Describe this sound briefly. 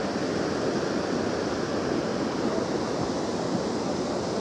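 Steady rushing of the Kosi River in flood, its fast muddy water swollen by days of rain.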